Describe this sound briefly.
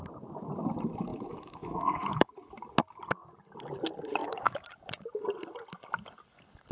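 Pool water sloshing and gurgling around a camera held at and under the surface, muffled, coming in irregular surges with sharp clicks and knocks and a couple of brief drop-outs.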